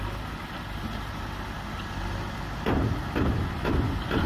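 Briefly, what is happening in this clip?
Vehicle engines running steadily.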